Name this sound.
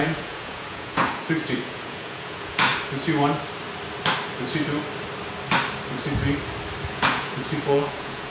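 cricket bat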